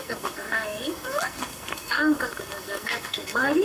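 A voice making speech-like sounds with a gliding pitch but no clear words. A few light clicks of chopsticks against a plate are mixed in.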